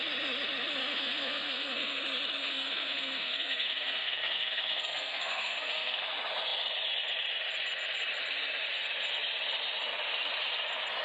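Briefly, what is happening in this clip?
HO-scale model Baldwin Centipede diesel locomotive and its freight train running along the track, with a steady rattling rush from the wheels and motor.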